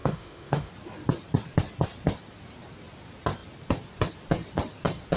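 Sharp taps and clicks in two runs of about seven each, roughly three a second, with a pause of about a second between them: hard objects being handled and knocked together.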